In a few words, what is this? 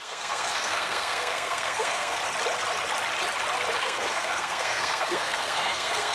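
stream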